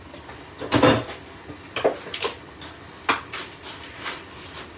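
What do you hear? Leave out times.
Kitchen clatter: a string of separate knocks and clicks, like cupboards, drawers and crockery being handled.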